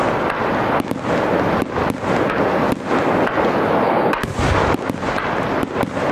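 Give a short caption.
Aerial fireworks going off in a dense, continuous barrage.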